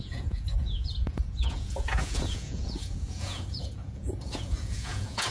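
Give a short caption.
Clicks and metal taps from a wrench turning a gear puller's forcing screw on a Chevy 454 crankshaft snout. Short chirping calls sound throughout.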